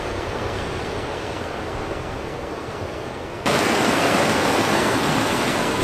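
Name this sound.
ocean waves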